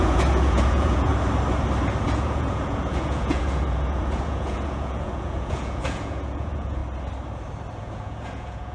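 Class 43 HST power car's diesel engine running as the train pulls away: a steady low drone that fades, with a few sharp clicks of wheels over rail joints.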